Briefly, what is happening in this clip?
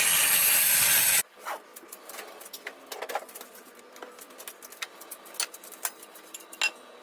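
Bialetti Brikka moka pot brewing.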